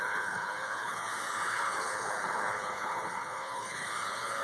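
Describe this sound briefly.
Handheld cordless pet hair vacuum's small motor whining steadily while it is run over a cat's fur, its pitch dipping briefly several times.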